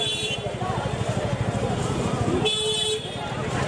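Vehicle horn honking twice in street traffic: the first honk ends about half a second in, and a shorter one comes near three seconds. Voices and the low rumble of traffic run underneath.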